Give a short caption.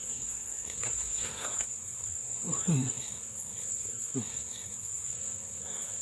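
Steady, high-pitched chirring of insects.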